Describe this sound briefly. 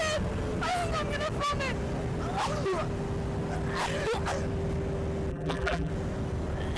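A woman screaming and shrieking again and again into a headset microphone while the plane tumbles through aerobatic manoeuvres, loud over the steady drone of the aircraft engine.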